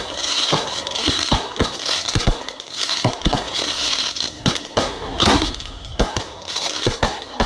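Fireworks display: a rapid, irregular series of bangs from small aerial bursts, several a second, over continuous crackling and hiss, with the loudest bangs about two and five seconds in.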